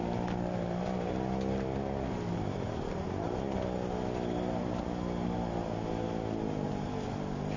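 Motorcycle engine running steadily; about three seconds in its pitch drops and then climbs back up as the revs fall and rise again.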